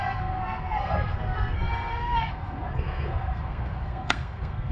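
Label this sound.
softball bat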